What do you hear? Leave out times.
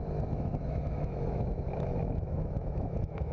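Dirt bike engine running under way, its pitch stepping up and down with throttle and gear changes.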